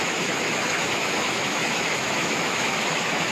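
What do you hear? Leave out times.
Heavy rain falling steadily, splashing on paved ground and leaves.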